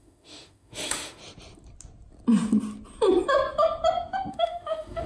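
A woman laughing in a run of short pitched bursts, beginning about two seconds in after a short huff of breath.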